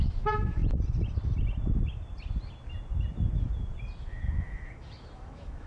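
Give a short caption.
Outdoor parking-lot sound: birds chirping through a low rumble.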